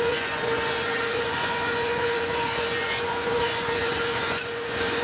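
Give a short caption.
Benchtop thickness planer running with a steady whine while hardwood strips are fed through it.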